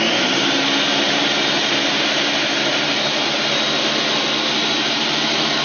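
Ninja 4-in-1 kitchen system motor base driving the spiralizer disc as a zucchini is pushed through it and cut into spaghetti-style strands. The motor spins up quickly at the start, then runs at a steady whine.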